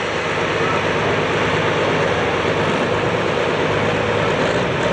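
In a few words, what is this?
tractor engine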